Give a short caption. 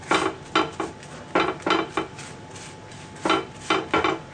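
A silicone basting brush with a metal handle clinks and knocks against a nonstick pan while oil is brushed over a chapati.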